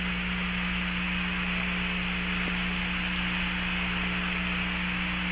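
Steady static hiss and hum of an open air-to-ground radio link between transmissions, with a faint constant high tone running through it.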